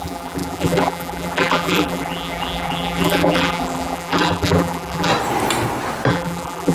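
Tongue-and-groove pliers bending a steel mower-handlebar bracket on a wooden workbench: irregular metal clinks and knocks as the pliers grip and the steel taps the bench.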